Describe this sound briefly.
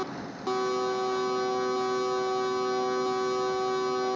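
Indian Railways locomotive air horn.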